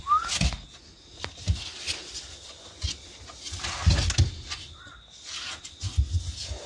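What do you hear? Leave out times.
Three-week-old Maremma sheepdog puppies scrabbling and tussling on a blanket in a cardboard box: scattered rustles, scratches and soft knocks.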